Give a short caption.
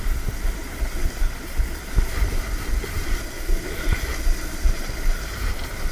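Wind buffeting and rumbling on a body-mounted action camera's microphone during a downhill run on groomed snow, over the steady hiss and scrape of the ride sliding across the snow.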